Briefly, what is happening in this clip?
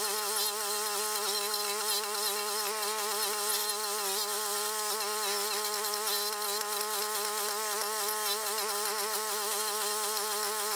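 Small gas engine of a Toro rental stump grinder running, a steady buzzing drone that holds one pitch throughout.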